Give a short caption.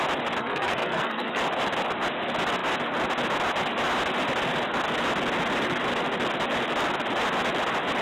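Jet ski running under way across open water, its steady engine hum under loud, steady wind noise on the microphone.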